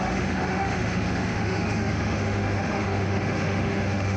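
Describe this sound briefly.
Kawasaki EN500 Vulcan's parallel-twin engine running steadily under way, with wind rushing over the microphone.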